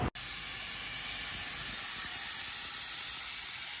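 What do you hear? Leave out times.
Steam locomotive hissing steam.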